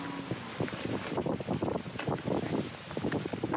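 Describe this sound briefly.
Vinyl of an inflatable pool being handled, with irregular crinkling, rustling and soft thumps of the plastic.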